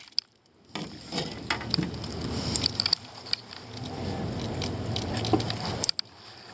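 Handling noise: irregular sharp clicks and light knocks as fishing gear is handled on a fibreglass boat deck, over a low background rumble, after a brief near-silent gap just after the start.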